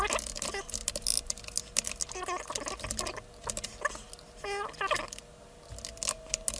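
Computer keyboard typing in irregular runs of keystrokes, with a few brief voice sounds from the typist and a faint steady hum.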